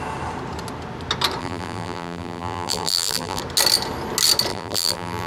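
Ratchet wrench clicking in several short strokes, about two-thirds of a second apart, starting about three seconds in: tightening the nut that holds the pre-filter's retainer plate down over the filter element.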